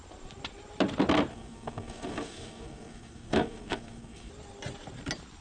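A few separate knocks and clicks of hands handling the rudder fittings on a plastic kayak hull: two close together about a second in, and the sharpest one about three and a half seconds in.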